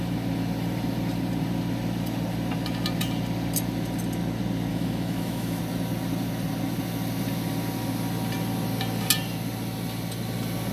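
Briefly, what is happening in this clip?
Kubota U25 mini excavator's diesel engine running steadily at idle, with occasional sharp metal clinks from wrenches on the bolts of a helical pier's coupling.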